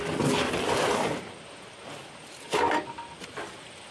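A red plastic outboard fuel tank handled in a steel pickup bed: a second or so of scraping and shuffling, then one sharp knock with a brief metallic ring about three seconds in.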